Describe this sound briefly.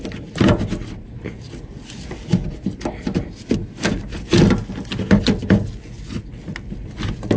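Plastic intake manifold being handled and worked out of a Honda CR-V engine bay by hand: irregular plastic knocks, clunks and rubbing.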